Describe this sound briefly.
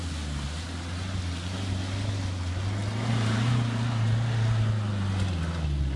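Land Rover Defender's engine revving hard under load as it drives through mud and water close by.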